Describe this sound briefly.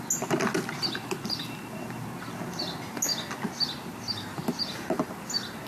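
Light splashing of water and knocks of plastic toys as small children play in backyard bathtubs.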